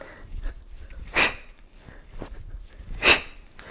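A woman exhaling sharply twice, about two seconds apart: effort breaths with each push press of a kettlebell overhead.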